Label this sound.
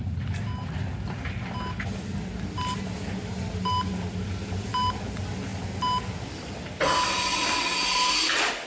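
heart monitor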